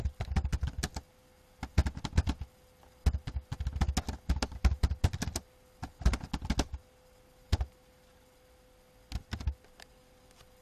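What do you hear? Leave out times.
Computer keyboard typing: loud, sharp keystroke clicks in quick bursts with short pauses between them, over a steady faint hum.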